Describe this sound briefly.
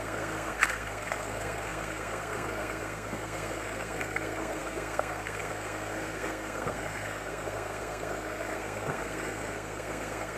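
Outboard motor of an inflatable boat running steadily at slow trolling speed, a constant low hum, with water rushing along the hull.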